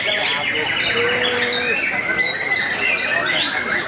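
Many caged songbirds at a singing contest singing at once: a dense, unbroken mass of overlapping quick chirps and whistles, with one short low steady whistle a little over a second in.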